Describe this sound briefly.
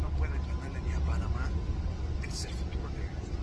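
Steady low rumble of a coach bus on the move, heard from inside the passenger cabin, with a man talking over it.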